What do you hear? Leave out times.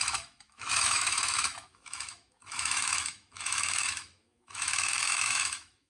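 Restored three-needle industrial sewing machine running in stop-start bursts.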